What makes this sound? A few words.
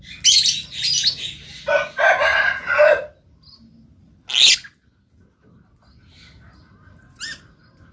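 lovebird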